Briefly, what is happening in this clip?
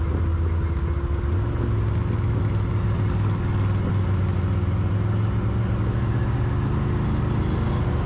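ATV engine running under way.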